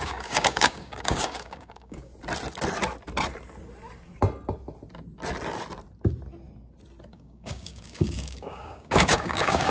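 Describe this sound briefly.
A figure's clear plastic packaging tray and cardboard box being handled and unpacked.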